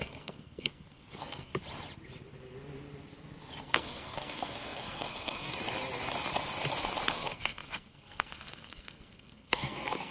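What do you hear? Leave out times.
Small electric motor and gearbox of a 1/24-scale FMS FCX24 Power Wagon RC crawler whining in short start-stop bursts as it drives.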